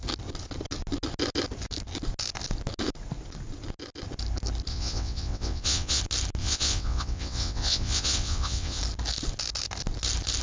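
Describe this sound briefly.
Dense crackling and popping of a worn old film soundtrack with no narration.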